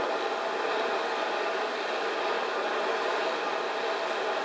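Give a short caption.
Steady mechanical hum with several held tones over a noisy hiss, unchanging in level throughout.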